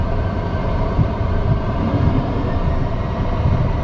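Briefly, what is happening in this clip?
Twin turbofan engines of a Cessna Citation jet running at low power as it begins to taxi: a steady low rumble with a faint, constant high whine.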